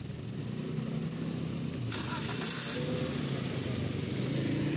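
A motor vehicle's engine running with a steady low rumble that slowly grows louder. A burst of hiss lasting about a second comes about two seconds in.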